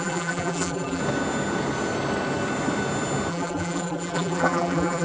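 Steady turbine rumble and hiss from a parked Boeing 737-800 jet airliner, with a constant high whine on top.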